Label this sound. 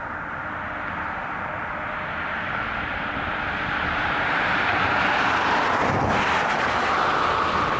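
traffic and train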